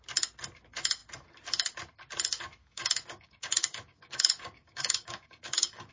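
Socket ratchet wrench clicking in repeated strokes, a quick run of pawl clicks on each back-swing, about three strokes every two seconds, as the bolts of a flexible prop-shaft coupling are tightened.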